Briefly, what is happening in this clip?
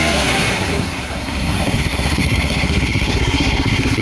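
Yamaha Phazer two-cylinder snowmobile engine, mounted on an ultralight through a gearbox adapter, running and turning the propeller.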